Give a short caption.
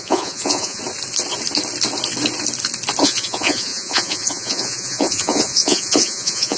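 Sliced onions frying in hot oil in a pan.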